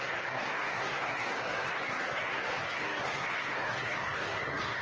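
A large crowd of students applauding: dense, steady clapping.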